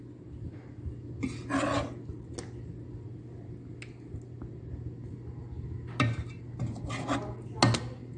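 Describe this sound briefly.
A serving spoon scraping and clinking against a non-stick pot and a ceramic plate while stewed chicken is dished out.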